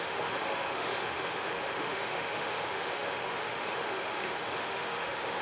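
Home-movie film projector running: a steady mechanical whirr and clatter as the film advances.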